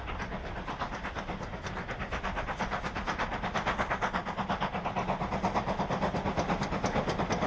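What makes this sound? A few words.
steam train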